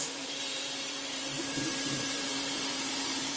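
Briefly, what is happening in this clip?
Home-built PrintNC CNC router's spindle running with a steady tone as a chamfer bit cuts a half-millimetre chamfer along the edges of 17 mm construction plywood, over a constant hiss of spindle air.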